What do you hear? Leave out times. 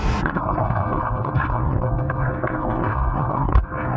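Loud, steady rush of a waterfall.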